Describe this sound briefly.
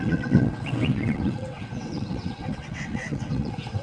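Low, uneven rumbling from wind on the microphone, with small birds giving short, quick chirps in the background.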